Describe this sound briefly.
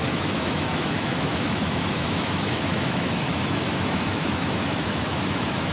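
Water churning and splashing in a bubble washing tank as air bubbles agitate it and overhead spray nozzles pour down onto it: a steady, even rush like a waterfall.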